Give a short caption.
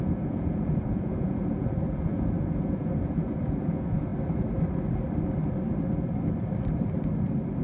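Steady low roar of an Airbus A321's turbofan engines and airflow, heard inside the cabin from a window seat behind the wing during the climb after takeoff.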